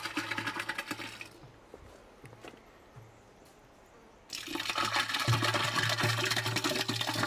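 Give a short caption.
Liquid pouring in several spells: water splashing from a plastic jerrycan into a plastic bucket of curd.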